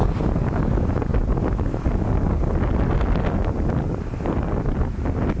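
Wind buffeting the microphone with a crackly rumble, over the steady low running of a heavy wrecker truck's diesel engine.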